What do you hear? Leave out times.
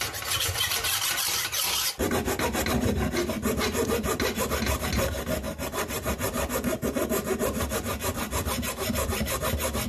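Hand file scraping over the metal of an old sword's blade and hilt in quick back-and-forth strokes.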